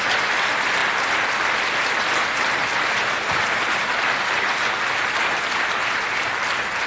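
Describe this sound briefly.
A large audience giving a standing ovation.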